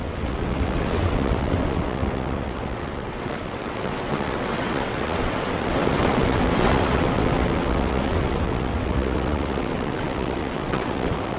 和平里, Chenggong Township - In the wind Dibian
In the wind Dibian, Sound of the waves, Very hot weather
Zoom H2n MS+ XY